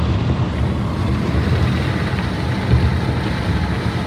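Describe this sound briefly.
Steady road and engine noise inside the cabin of a moving vehicle.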